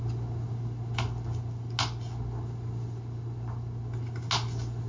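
A kitchen knife cutting through raw carrot and striking a plastic cutting board: sharp clicks about a second in, at two seconds and near the end, with a few fainter taps between.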